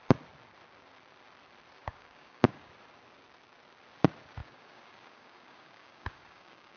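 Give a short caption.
Aerial firework shells bursting in the night sky.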